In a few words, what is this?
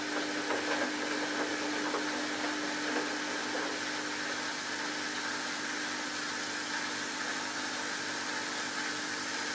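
washing machine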